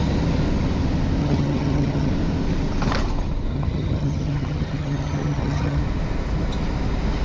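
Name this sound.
truck engine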